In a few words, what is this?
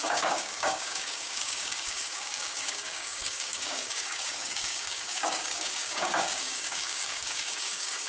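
frying food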